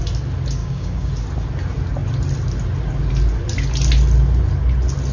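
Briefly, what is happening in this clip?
Water running from a handheld shower head and splashing onto a tiled floor, with many small splashes and drips.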